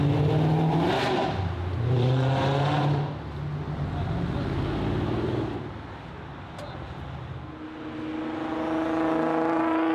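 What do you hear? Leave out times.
High-performance car engines accelerating hard one after another, the revs climbing again and again through gear changes.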